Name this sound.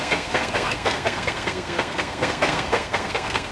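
electric train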